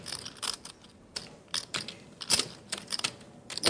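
Clay poker chips clicking as they are handled at the table: short, sharp clicks at irregular intervals, bunched together in the last second and a half.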